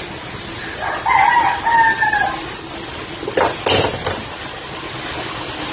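A rooster crowing once, a long call of about a second and a half that falls in pitch at the end. About a second later come two sharp knocks close together, louder than the crow.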